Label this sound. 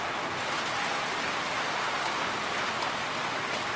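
rain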